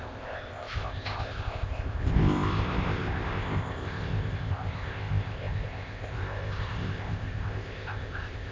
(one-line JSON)
{"title": "東興市場, Taichung City - Walking through the market", "date": "2017-03-22 10:44:00", "description": "Walking through the market, Traffic sound, motorcycle", "latitude": "24.15", "longitude": "120.68", "altitude": "100", "timezone": "Asia/Taipei"}